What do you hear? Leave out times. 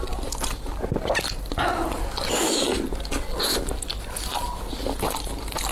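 Close-miked eating sounds.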